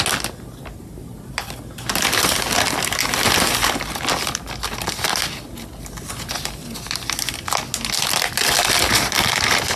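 Thin clear plastic bag crinkling as it is handled and pulled open by hand. The rustling comes in two spells, the first starting about two seconds in and the second near the end, with a short lull between.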